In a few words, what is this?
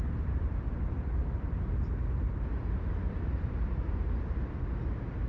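boat motor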